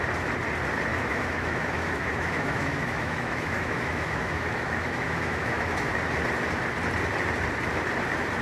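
Steady hiss of rain falling, with a faint steady high-pitched tone running through it.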